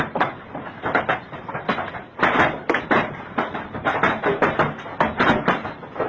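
Large hailstones, orange-sized, pelting down in a dense, irregular clatter of hard strikes, several a second.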